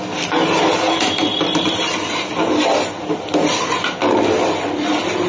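Metal spoon stirring sugar syrup in an aluminium pot, scraping and clinking against the pot at irregular moments.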